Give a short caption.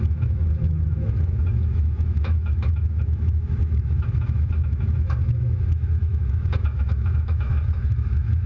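Car engine running with a steady, loud low rumble while driving.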